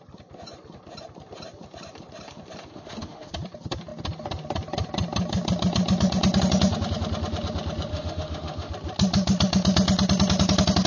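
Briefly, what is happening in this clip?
Single-cylinder Petter-type stationary diesel engine starting up, just fitted with a new injector nozzle and pump plunger.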